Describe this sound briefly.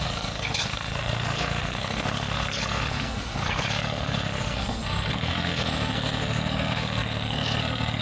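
Miniature tractor's small motor running steadily as it pulls a cultivator through sand: an even low hum with a whirring rattle, dipping briefly a few times.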